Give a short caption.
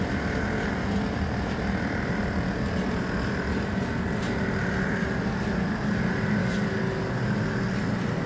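Steady mechanical hum.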